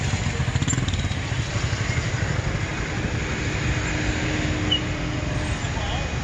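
Steady engine rumble and road noise in slow, dense city traffic, with motorcycles and cars running close by. A faint steady tone sounds in the middle.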